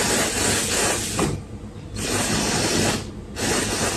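Aerosol cleaner can sprayed through its straw nozzle in three hissing bursts: a long one of about a second and a half, a second of about a second, and a short one near the end.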